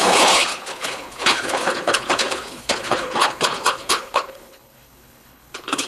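Soil sample poured through a metal riffle splitter into metal pans. A loud rush of grains at the start gives way to a quick run of clicks and rattles of small stones on sheet metal, which dies away about four and a half seconds in.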